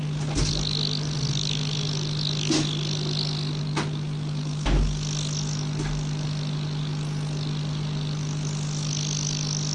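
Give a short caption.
Hot air rework station blowing while a charging socket is heated off a phone's circuit board: a steady fan hum with a wavering hiss of air.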